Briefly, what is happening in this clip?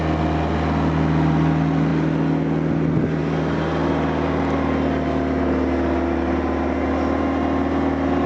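Engine of a compact skid-steer loader running steadily.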